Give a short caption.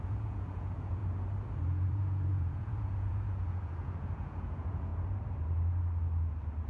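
Continuous traffic noise from a busy multi-lane city expressway: a steady low rumble of engines and tyre hiss from passing cars.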